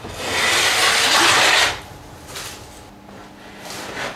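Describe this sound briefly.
Stanley No. 50 combination plane cutting a bead along the edge of a wooden cladding board: a series of about a dozen rasping strokes of varying length, the last one longer and softer.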